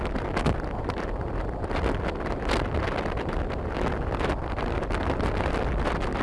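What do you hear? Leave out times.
Wind rushing and buffeting over a phone microphone on a moving motorbike, mixed with the bike's running and road noise.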